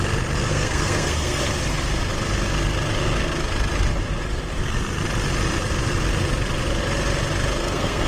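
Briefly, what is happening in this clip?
Racing kart engine heard onboard, running hard under throttle: its pitch climbs in long rises as the kart gathers speed and falls back sharply several times as it slows, over a constant rush of wind and vibration.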